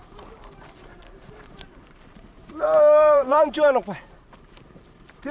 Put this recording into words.
Leh - Ladak - Inde, Les semences ; fin de journée, un agriculteur, son fils et un attelage... est-ce un chant des semences ? Fostex FR2 + AudioTechnica AT825